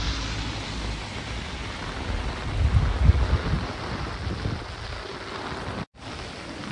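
Very heavy rain falling and splashing on the ground, a steady hiss with uneven low rumbling underneath. The sound drops out for an instant about five and a half seconds in.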